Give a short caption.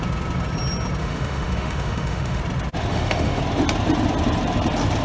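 Class 31 diesel-electric locomotive's English Electric V12 diesel engine running at idle, a steady low engine note.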